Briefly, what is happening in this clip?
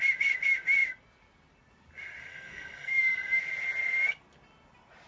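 A man whistling into a telephone mouthpiece: a quick run of about six short high notes.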